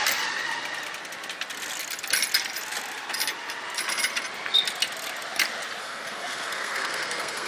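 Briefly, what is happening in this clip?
Clicking and rattling of a hand-cranked tricycle wheelchair's chain and crank as it is driven along a road, with road traffic swelling past several times.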